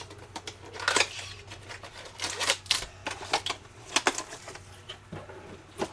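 A cardboard trading-card box being opened and a foil-wrapped pack pulled out and handled: a string of short rustles, taps and crinkles, loudest at the start and about a second in.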